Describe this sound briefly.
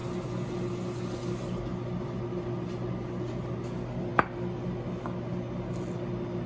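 Steady low hum of kitchen machinery, with about five sharp light clicks and clinks spread through it.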